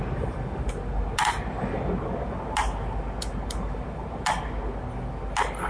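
Screwdriver tightening the terminal screw of a panel indicator lamp to fasten the neutral wire: about seven sharp, irregular clicks of metal on metal.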